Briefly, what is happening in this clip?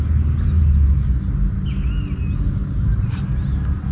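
Birds calling: scattered short chirps and a few rising-and-falling whistles, over a steady low hum.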